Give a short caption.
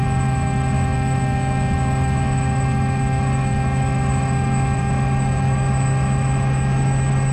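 Opterra flying wing's electric motor and propeller running at steady throttle in flight: a loud, steady drone that holds one pitch, with a ladder of higher tones above it.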